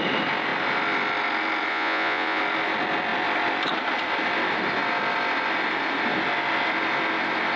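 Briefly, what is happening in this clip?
Alfa Romeo 147 rally car's four-cylinder engine running with the car at a standstill, heard from inside the cabin.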